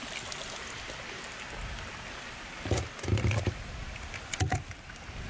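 A large fishing magnet in a metal frame knocks and scrapes against a concrete bank as it is hauled up out of the water on a rope, with a sharp metallic clank a little before the end.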